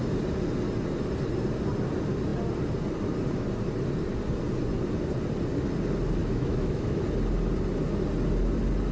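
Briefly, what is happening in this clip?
Car engine and road noise heard inside the cabin while driving: a steady low rumble.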